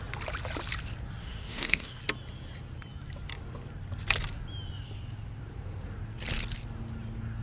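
A hooked largemouth bass splashing and thrashing at the side of a kayak as it is landed: a few short, sharp splashes and knocks over a steady low rumble of wind and water.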